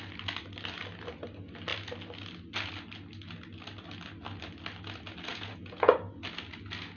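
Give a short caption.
Small plastic snack pouch being opened and handled, crinkling and crackling in many small clicks.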